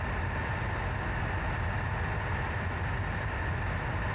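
Small boat's engine running steadily under way: a constant low drone with a faint steady whine above it.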